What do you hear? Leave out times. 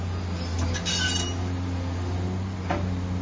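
Liebherr 944 crawler excavator's diesel engine running with a steady low drone while the bucket digs into rocky soil.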